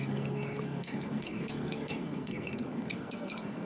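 Lace bobbins clicking against one another as the threads are twisted and crossed in mundillo bobbin lace: a string of light, irregular clicks starting about a second in.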